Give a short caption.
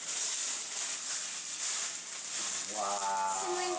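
Bubble wrap and tissue paper rustling and crinkling as a wrapped canvas is pulled out and handled.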